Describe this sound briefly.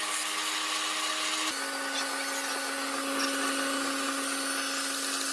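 Thickness planer running steadily as a wooden plank is fed through it, a hum with a rough hiss of cutting.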